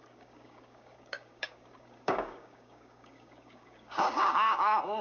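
Lab glassware clinking lightly twice as the potion is mixed, then a sudden sound that drops sharply in pitch. Near the end comes about a second of a loud pitched sound that wavers up and down.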